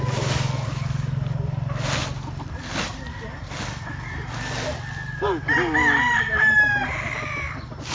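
A young gamecock (stag) crowing: one crow about five seconds in, lasting about a second and a half.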